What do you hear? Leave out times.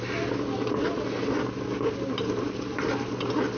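Steamy pot of cauliflower soup cooking on the stove, giving a steady sizzle with many small scattered pops and crackles, while a utensil stirs in the pot.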